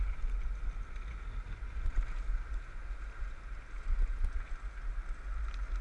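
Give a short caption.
Wind buffeting the microphone of a windsurf-rigged land yacht running fast over beach sand, a heavy rumble that surges and eases, with a steady higher whir from the moving cart underneath and a few sharp knocks.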